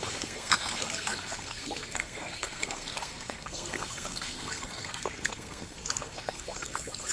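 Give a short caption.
A crowd of koi carp splashing and gulping at the surface of a pond as they feed: a dense patter of small splashes and wet pops.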